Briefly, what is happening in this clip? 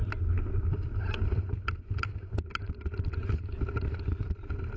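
Mountain bike riding down a dirt singletrack: a steady low rumble of tyres and wind, broken by frequent sharp clicks and knocks as the bike rattles over bumps, sticks and loose ground.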